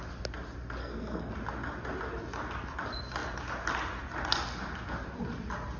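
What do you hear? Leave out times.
Table tennis rally: the celluloid ball clicks sharply and irregularly off rubber paddles and bounces on the table, with more clicks from play at a neighbouring table. A steady low hum runs underneath.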